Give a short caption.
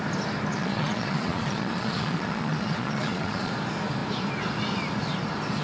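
Outdoor ambience.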